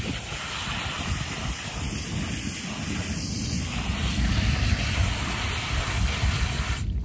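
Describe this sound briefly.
Garden hose spray nozzle spraying water over a whole flounder on a wooden board.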